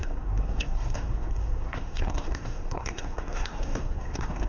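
Close-up eating sounds: irregular sharp, wet clicks and crackles of biting into and chewing a fried, meat-filled bun coated in chili sauce.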